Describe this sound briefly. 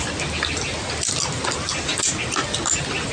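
Close-miked eating sounds.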